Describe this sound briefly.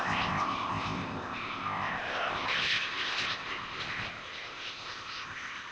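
Wren 160K Pro model jet turbine of a CARF Classic Lightning RC jet in flight. The jet noise swells and fades as it flies past, with a sweeping, phasing hiss on each pass.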